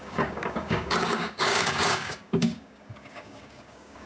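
Bostitch cordless driver with a right-angle attachment running in short bursts, about three, as it drives a screw into plywood.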